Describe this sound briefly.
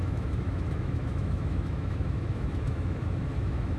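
Steady road and engine noise inside a car's cabin at motorway speed, a constant low rumble.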